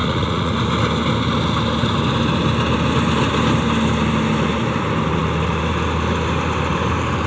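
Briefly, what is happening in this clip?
Kuldeep 932 self-propelled combine harvester running steadily while cutting and threshing wheat.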